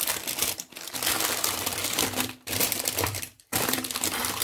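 Baking parchment crinkling and rustling under a freshly baked sponge cake in its metal tray, in four crackly bursts of about a second each.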